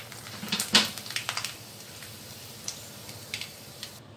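Kitchen utensils clicking and clattering: a quick run of sharp metal knocks about a second in, then a few lone ticks.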